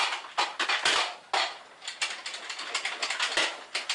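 Nerf foam-dart blasters being worked and fired: an irregular string of sharp plastic clacks and pops, with the loudest snaps about a second in and again near the end.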